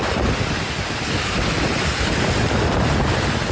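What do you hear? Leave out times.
Steady rush of water on a flooded city street, rain and car tyres ploughing through floodwater, with a low rumble underneath.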